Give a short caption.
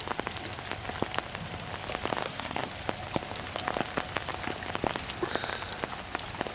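Steady rain falling, with many close drops ticking irregularly.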